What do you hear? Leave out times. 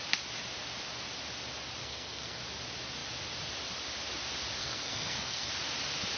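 Steady rushing hiss with no pitch.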